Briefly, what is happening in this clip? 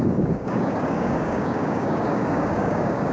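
Heavy, steady rush of water pouring out below the Oker dam, a dense roar with no let-up, released while the reservoir is close to full.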